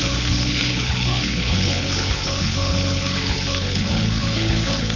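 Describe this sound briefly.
Meat and cabbage sizzling steadily in a cast-iron skillet over a wood fire, with short clicks and scrapes of metal tongs turning the food in the pan.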